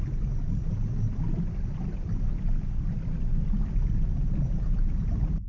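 Underwater ambience: a steady rushing water hiss over a deep rumble. The hiss cuts off suddenly near the end, leaving only a muffled low rumble.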